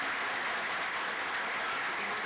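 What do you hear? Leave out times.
An audience applauding loudly.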